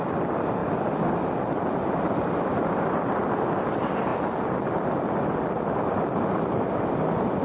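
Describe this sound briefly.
Steady rush of wind on the microphone and road noise from a vehicle travelling along a paved road, with a few brief high-pitched sounds late on.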